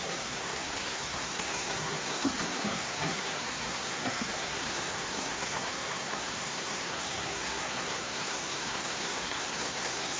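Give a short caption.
Steady rain falling, an even hiss throughout.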